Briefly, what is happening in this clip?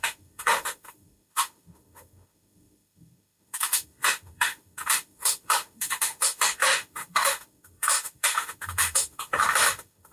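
Scissors snipping the clear polycarbonate shell of a Tamiya F104 RC car body, in runs of quick, sharp snips with short pauses between.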